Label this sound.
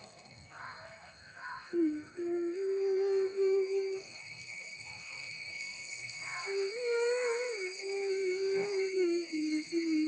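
humming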